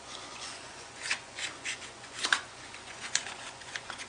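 Hands handling a small cardboard box and lifting it off a stack of stone whiskey cubes: a few light scrapes and taps of card and stone.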